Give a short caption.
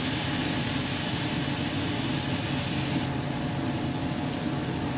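Porterhouse steak sizzling on the hot sear plate of a Montague Legend C36 overfired broiler.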